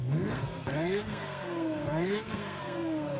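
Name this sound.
car exhaust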